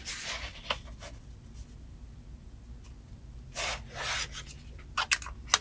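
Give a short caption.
Soft rustling of a paper pattern piece and fabric being handled on a cutting mat while marks are drawn with a pen. Later there is a cluster of light taps and clicks.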